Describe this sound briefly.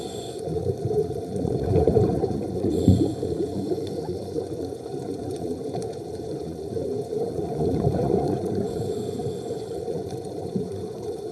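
Scuba breathing heard underwater through a camera housing.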